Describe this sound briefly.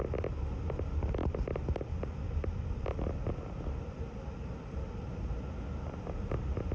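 Steady low rumble of road and engine noise heard from inside a car driving close behind heavy salt-spreading snowplow trucks on a wet road, with scattered short ticks and clicks through roughly the first two-thirds.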